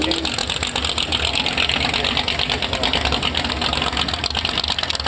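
Drag boat engine idling with a rapid, steady firing pulse and a deep low hum.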